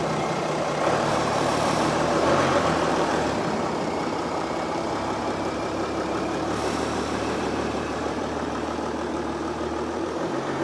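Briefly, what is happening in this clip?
A run of sharp clicks as the grille star's clips are snapped into the grille.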